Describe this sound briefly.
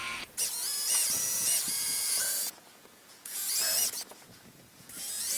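DeWalt cordless drill whining as it bores 3/16-inch holes into a plastic kayak's gunwale.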